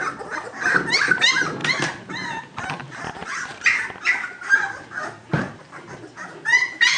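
Two-week-old Newfoundland puppies whimpering and squealing in many short, high cries that rise and fall, one after another. A dull knock comes about two thirds of the way through.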